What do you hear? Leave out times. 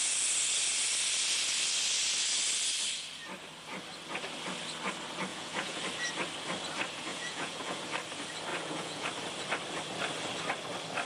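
Small saddle-tank steam locomotive.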